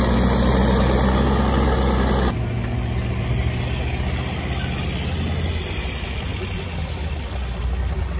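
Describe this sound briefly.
MAN TGS 8x8 trial truck's diesel engine working hard off-road, its pitch rising and falling as it is revved through the section.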